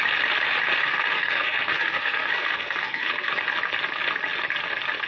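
Crowd applauding, a dense crackle of many hands clapping that starts abruptly and slowly dies down near the end.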